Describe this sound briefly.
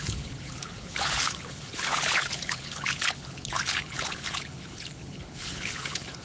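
Shallow floodwater splashing and trickling as a hand net is worked through flooded grass and fish are grabbed from the water by hand. The splashes come in scattered bursts.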